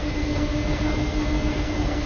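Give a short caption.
The twin electric motors and propellers of a MyTwinDream FPV plane running at a steady cruise throttle, heard from the onboard camera as a constant hum over a low rush of wind.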